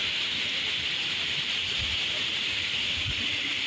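Steady hiss of falling rain, with a few faint low bumps.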